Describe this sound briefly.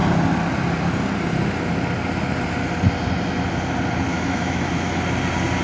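Heavily loaded truck's diesel engine running steadily as it drives past.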